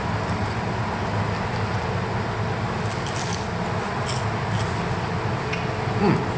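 Crunching of a crispy fried spring roll as it is bitten and chewed, with a few sharp crackles around the middle, over a steady room hum.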